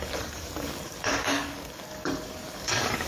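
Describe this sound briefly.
Eggplant and pork adobo sizzling in its sauce in a wok, stirred with a wooden spatula that scrapes and clicks against the pan.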